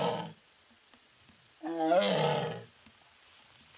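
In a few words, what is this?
tiger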